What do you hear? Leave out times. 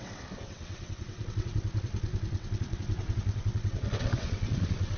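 Lifted Nissan Pathfinder's V6 engine running under load as it climbs out of a muddy ditch, with a throbbing exhaust note.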